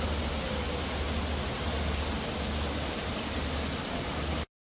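Water from small bubbler fountain jets splashing into a shallow pool: a steady rushing hiss with a low rumble underneath, cutting off suddenly about four and a half seconds in.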